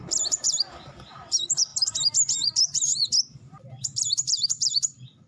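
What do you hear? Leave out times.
Male brown-throated sunbird (kolibri muncang) singing its rapid rolling 'tembakan' phrases.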